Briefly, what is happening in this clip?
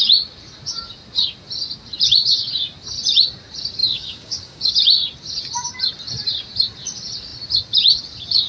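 Many small birds chirping steadily, high and rapid.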